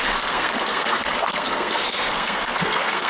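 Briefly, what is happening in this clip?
Small stream running over a shallow riffle, with light splashing as a hooked trout is drawn in near the surface.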